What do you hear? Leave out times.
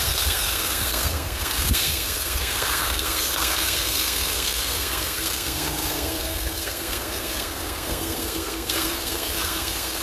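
Water spraying hard from a garden hose onto a sheep's fleece and a plastic slatted floor.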